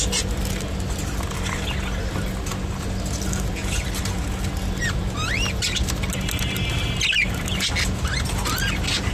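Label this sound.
budgerigar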